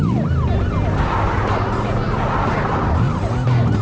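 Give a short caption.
Fire-engine siren on a fast yelp.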